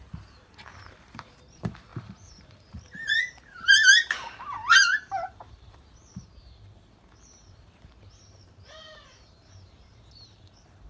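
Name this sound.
puppy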